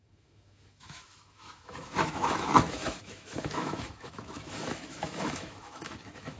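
Irregular rustling, rubbing and scraping handling noise that starts about half a second in and stops near the end, loudest in short bursts about two and a half seconds in.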